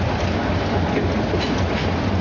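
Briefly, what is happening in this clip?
GE 80-ton center-cab switcher locomotive's Cummins diesel engine running steadily with a low rumble, together with the train's wheels rolling on the rails and a few faint clicks. Only one of the locomotive's two Cummins diesels is running; the other was shut down after a failure.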